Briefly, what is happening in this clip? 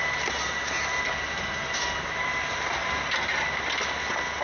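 Grapple truck's hydraulic claw crushing and gathering a pile of bulk trash, with wood and debris cracking and snapping over the truck's running diesel engine and a steady high whine.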